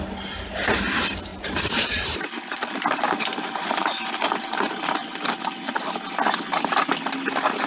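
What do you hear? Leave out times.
Scattered light plastic clicks and rustling as car stereo wiring is handled and tied back with zip ties under the dash.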